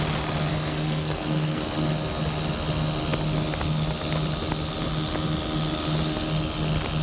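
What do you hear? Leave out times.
Honda 125 single-cylinder four-stroke motorcycle engines running hard at a steady speed, heard from a moving motorcycle with air rushing past the microphone. The engine note holds one even pitch throughout.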